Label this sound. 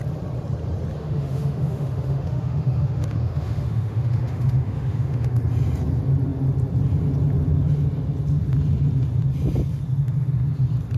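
rumble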